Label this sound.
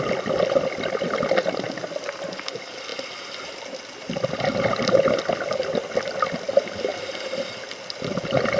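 diver bubbles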